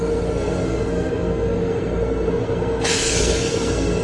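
Steady running noise and hum of an M7 electric railcar, heard from inside its restroom. About three seconds in, the toilet's rinse water sprays into the stainless-steel bowl with a short hissing rush lasting under a second.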